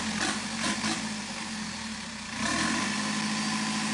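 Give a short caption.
A modified big-turbo diesel long-tail boat engine of about 1,900 cc, running on a stand and blipped by hand over and over. Each rev brings a turbo whistle that rises and falls.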